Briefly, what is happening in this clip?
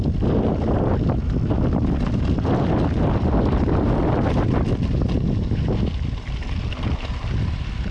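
Wind buffeting the microphone of a camera riding on a Yeti SB5 mountain bike at speed, a steady low rumble, with tyres on a dirt trail and frequent short knocks and rattles from the bike over bumps.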